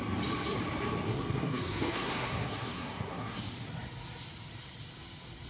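Sydney Trains Waratah electric train pulling out of the station, wheels rumbling and rattling over the rails as its last cars pass. The noise holds for about three seconds, then fades as the train draws away.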